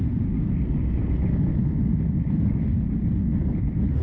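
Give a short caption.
Steady low wind rumble on the microphone, with the engine and road noise of a Honda Winner V1 motorcycle riding at road speed.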